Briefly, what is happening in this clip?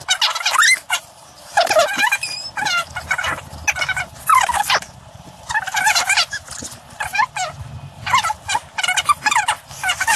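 Fast-forwarded soundtrack: voices sped up into quiet, high-pitched, chattering gabble that comes in short bursts with small gaps.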